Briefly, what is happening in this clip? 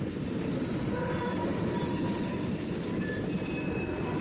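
Loaded CSX coal train's open-top coal cars rolling past with a steady, loud rumble of steel wheels on rail.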